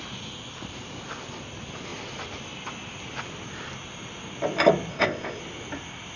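A few light metallic clinks and knocks, loudest in a quick cluster about four and a half seconds in, as the engine hoist's handle is fitted and worked. Under them is a steady high outdoor hiss.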